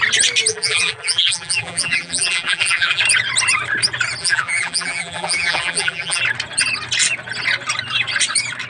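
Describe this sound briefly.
Budgerigars chattering: a steady stream of short chirps and squawks from several birds.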